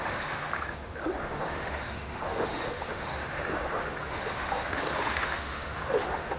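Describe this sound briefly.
Footsteps in waders wading through shallow floodwater.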